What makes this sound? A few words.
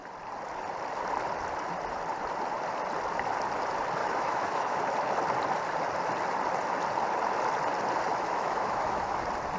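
creek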